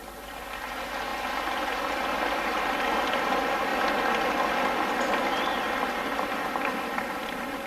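Concert-hall audience applauding: the clapping swells over the first few seconds, holds, then dies away near the end.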